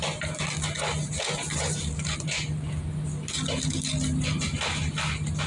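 Tarot cards being handled: faint, irregular light clicks and taps, over a steady low hum.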